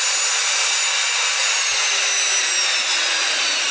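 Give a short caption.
A high-speed RS-775 brushed DC motor (the 18,000 rpm version) running free in the hand on 24 V through a PWM speed controller.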